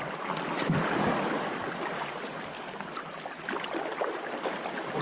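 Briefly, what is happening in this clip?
Seawater sloshing and splashing as a hooked European sea bass is played in shallow water and taken by hand, with a few short sharp splashes.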